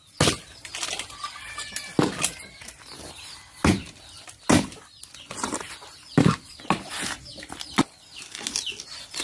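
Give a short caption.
A long-handled hoe striking and chopping into earth.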